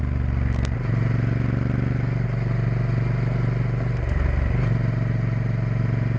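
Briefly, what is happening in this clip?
Honda Varadero XL1000's 90-degree V-twin engine running under way, its revs rising and falling with the throttle.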